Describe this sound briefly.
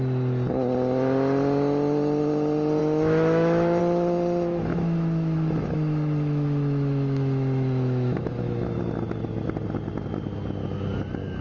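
Motorcycle engine heard from the rider's seat, its pitch rising and falling with the throttle and breaking at several gear changes.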